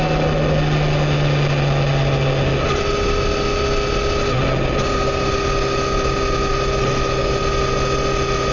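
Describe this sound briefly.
Kawasaki Z900RS inline-four engine through its stock exhaust, cruising at expressway speed with wind rush on the mount-cam microphone.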